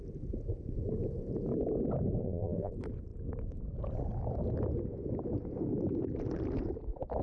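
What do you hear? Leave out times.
Ocean surf and whitewater churning around a camera in the water, going under and back out: muffled underwater rumble and gurgling with crackling splashes.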